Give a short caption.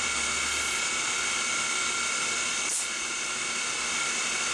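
Grizzly benchtop CNC milling machine running under automatic control: a steady high whine from its motors.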